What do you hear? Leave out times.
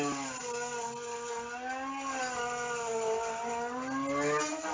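Electric corn grinding mill running with a continuous whine over a high hiss.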